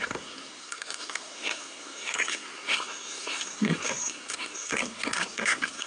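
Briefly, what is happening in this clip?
A fork clicking and scraping against a plate of food in short, irregular clicks.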